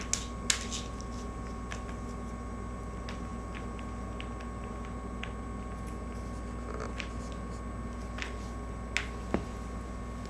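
A cat playing with a string on a smooth kitchen floor: scattered faint taps, soft rustles and light clicks as it paws at and bites the string, with a few sharper clicks near the start and two close together near the end. A steady background hum runs underneath.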